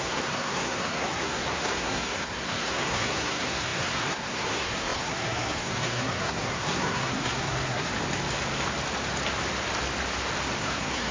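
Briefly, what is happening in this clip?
Hail and rain falling steadily and heavily in a hailstorm, an even dense noise.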